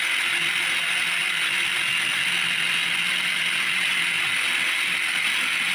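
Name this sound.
lathe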